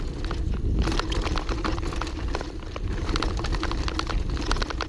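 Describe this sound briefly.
Mountain bike clattering and rattling at speed down a rough dirt trail, with wind rumbling on the camera's microphone.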